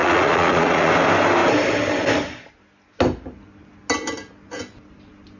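Hand-held immersion blender running in a bowl of black currants, puréeing the berries, then switching off about two seconds in. A sharp knock follows, then two brief clatters.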